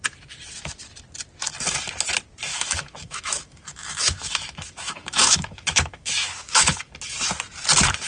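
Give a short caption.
Hands handling paper and card stock on a cutting mat: irregular rustling, sliding and rubbing with scattered light taps.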